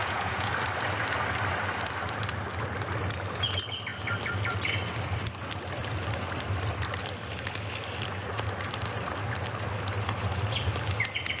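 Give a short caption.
Steady rush of running water.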